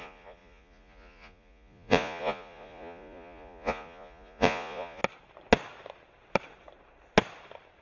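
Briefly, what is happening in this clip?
Category 2 garden firework cake firing its shots.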